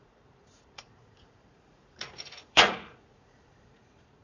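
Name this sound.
bottle opener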